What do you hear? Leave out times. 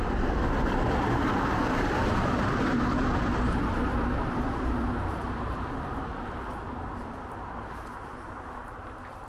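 A car driving past.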